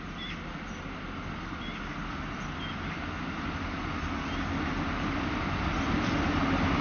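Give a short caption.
Irish Rail Class 29000 diesel multiple unit approaching, its diesel engines running and its wheels on the rails growing steadily louder as it draws nearer.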